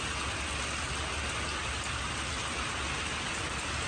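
Steady rain falling: an even hiss with scattered faint drop ticks, over a steady low rumble.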